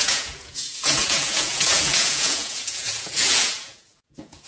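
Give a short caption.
Cardboard shipping box being opened by hand: packing tape peeled and torn and cardboard flaps rubbed.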